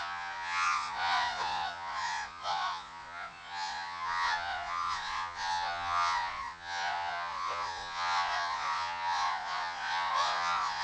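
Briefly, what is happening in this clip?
A large flock of sandhill cranes calling, many rolling, rattling bugles overlapping into a continuous chorus.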